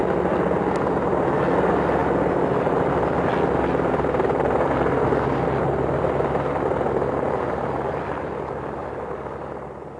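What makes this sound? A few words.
rumble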